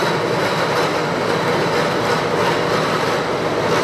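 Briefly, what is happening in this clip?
Heel cutting machine running: a steady machine hum under a dense cutting hiss.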